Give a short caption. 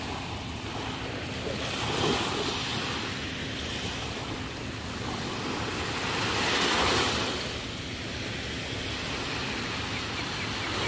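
Small waves lapping and washing up onto a sandy shore in slow swells, with wind on the microphone.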